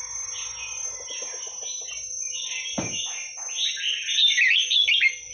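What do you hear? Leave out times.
Red-whiskered bulbul singing: quick chattering phrases.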